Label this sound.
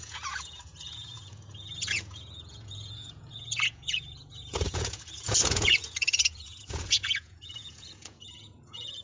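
budgerigar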